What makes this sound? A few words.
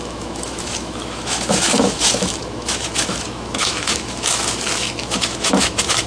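plastic wrap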